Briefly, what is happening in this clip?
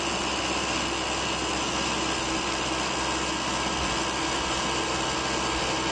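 Huron NU3 milling machine face-milling S355 steel with a 40 mm DormerPramet TNGX16 indexable face mill, taking an 8 mm deep cut at 650 mm/min feed: a loud, steady cutting noise with several held tones from the cutter and spindle.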